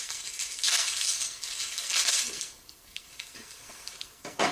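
Plastic wrapper crinkling in three bursts as rolled refrigerated pie crust is pulled out of its package, followed by one sharp thump near the end.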